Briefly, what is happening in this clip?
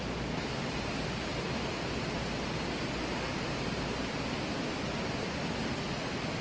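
Steady, even rushing of water from an indoor rock-pool water feature, with no breaks or changes.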